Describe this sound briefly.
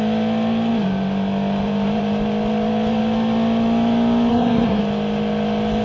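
Formula Renault 2.0 single-seater's 2.0-litre four-cylinder engine heard onboard at full throttle, climbing through three upshifts, each a sudden drop in pitch.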